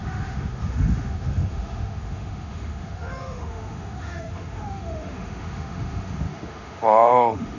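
Steady low rumble of a moving resort buggy, with wind and road noise, and a short loud voice calling out about seven seconds in.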